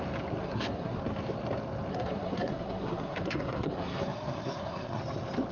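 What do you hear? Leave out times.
Wind on the microphone over a steady hum aboard a bass boat.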